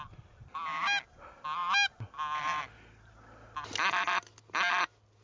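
Goose honking: a few fainter honks, then louder, closer ones from about four seconds in.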